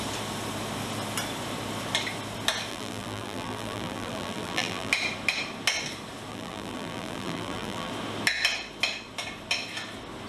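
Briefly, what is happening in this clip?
Steady roar of a commercial kitchen's range and ventilation with a low hum, broken by scattered sharp metal clanks of a serving spoon against a steel pan.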